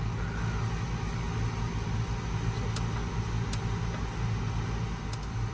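Steady low machine hum, even and unchanging, with a few faint clicks.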